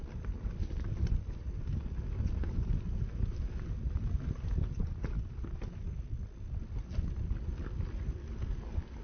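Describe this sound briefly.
Orbea Laufey hardtail mountain bike riding down rocky dirt singletrack, heard from a handlebar-mounted camera. Wind buffets the microphone with a steady low rumble, and frequent sharp clicks and knocks come from the bike rattling over rocks.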